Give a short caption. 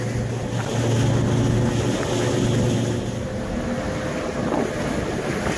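Boat's outboard motor running steadily while under way, with wind buffeting the microphone and water rushing past the hull.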